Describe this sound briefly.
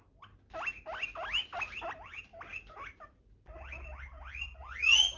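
Guinea pigs wheeking: quick runs of short squeaks.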